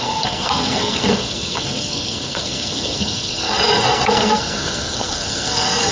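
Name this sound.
drawknife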